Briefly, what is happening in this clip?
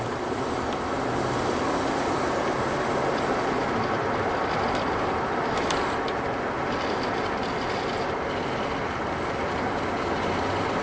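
2006 Toyota Tundra's 4.7-litre V8 heard from inside the cab on the road.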